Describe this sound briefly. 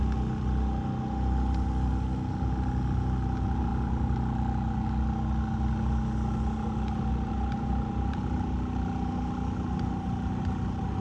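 An engine running steadily with a constant drone and a steady higher whine.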